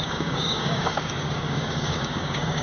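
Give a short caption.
Steady engine and road noise inside a moving car's cabin, with a low hum.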